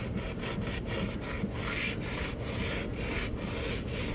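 Sandpaper rubbed by hand on a painted wooden desk, in quick back-and-forth strokes about three a second, scuffing through the paint to distress it.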